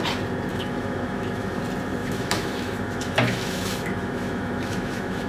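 Eating takeout food: a few short, soft clicks and squishy handling noises, the loudest about three seconds in, over a steady room hum.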